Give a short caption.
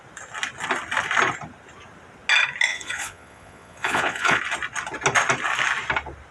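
Metal tongs clinking and clattering against a wire frying basket and ceramic plates as fried croquettes are lifted out and stacked, in short, irregular bursts.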